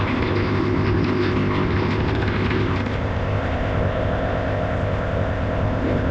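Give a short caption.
John Deere 2038R compact tractor's three-cylinder diesel engine running steadily as its box blade pushes snow.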